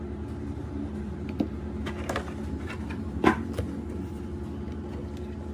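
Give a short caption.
Miniature glass whisky bottles and a plastic insert tray handled on a glass tabletop: scattered light clinks and taps.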